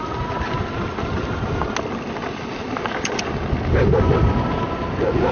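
Electric bike pulling away on a dirt road: a faint steady whine from its electric motor over a loud, rumbling windy noise, with a couple of sharp clicks about two and three seconds in.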